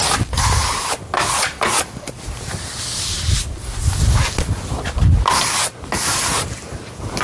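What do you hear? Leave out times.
A damp sponge wipes over Mylar-laminated vinyl wallcovering in a long series of short, brisk rubbing strokes.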